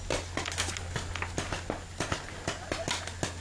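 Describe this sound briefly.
Paintball markers firing.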